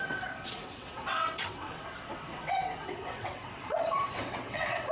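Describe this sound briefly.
Animal calls.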